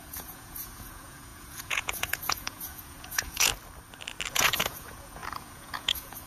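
Peacock butterfly flicking its wings open and shut, giving short dry crackling clicks: the wing-rubbing sound the species makes in defence. The clicks come in bursts about two, three and a half and nearly four and a half seconds in, with a few fainter ones near the end.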